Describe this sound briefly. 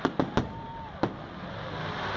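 Aerial fireworks display.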